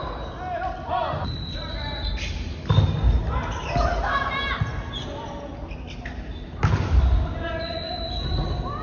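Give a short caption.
Indoor volleyball being played: sharp hits of the ball against hands and the wooden floor, with players shouting between points. Everything echoes in a large gymnasium.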